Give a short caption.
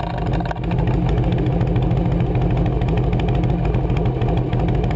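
Motorcycle engine and exhaust running steadily while riding, heard from low by the rear wheel.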